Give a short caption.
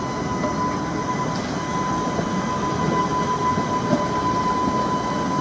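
Tatra T5C5 trams, a coupled pair, running past on the rails.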